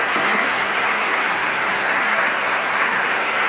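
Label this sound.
applause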